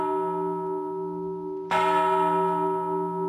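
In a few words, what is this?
church bell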